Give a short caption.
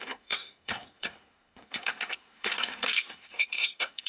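Steel sockets and a ratchet handle clinking and scraping against one another and the metal tin as they are picked up and set back into a vintage socket set. The sound comes in irregular bursts of clinks separated by short pauses.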